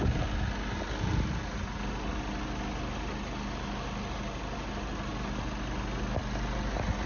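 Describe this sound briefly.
Mercedes-Benz Actros 2548 tractor unit's 12.8-litre straight-six diesel idling steadily.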